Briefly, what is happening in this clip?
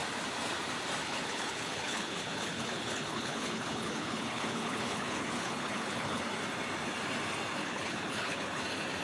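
Open-top freight wagons of a long goods train rolling past at close range.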